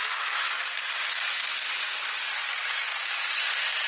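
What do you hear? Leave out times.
Bandai B-Train Shorty N-gauge model of the Odakyu 10000 series HiSE running along the track with a rattling mechanical running noise.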